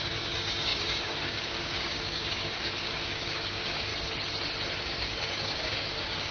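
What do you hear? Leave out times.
TIG welding arc burning steadily on a steel pipe while filler rod is fed in by hand, an even hiss.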